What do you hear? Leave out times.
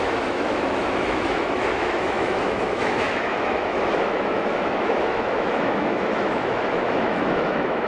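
Electric subway train pulling out of an underground station.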